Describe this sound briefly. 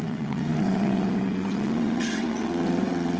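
Lifted off-road 4x4's engine pulling under load with the differential locks engaged.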